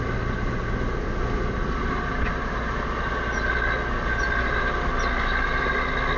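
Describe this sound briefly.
DT-75 crawler tractor's diesel engine running steadily while it clears snow with its dozer blade, heard from inside the cab.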